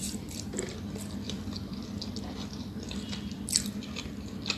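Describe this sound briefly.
Close-miked mouth sounds of someone chewing and biting chow mein noodles, with many short wet clicks and smacks, over a low steady hum.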